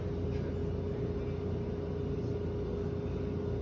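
Inside a SEPTA Route 10 trolley (a Kawasaki light-rail streetcar): a steady low rumble with a constant hum over it.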